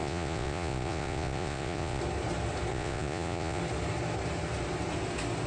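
Countertop electric oven running with a steady hum while fish grill inside.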